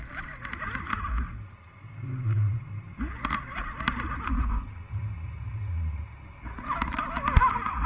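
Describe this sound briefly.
Muffled underwater noise through a GoPro housing on a fishing line.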